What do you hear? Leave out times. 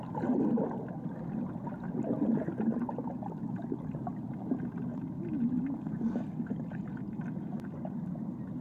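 Muffled underwater noise picked up by a submerged camera: a steady low rumble broken by a few louder gurgling bubble bursts.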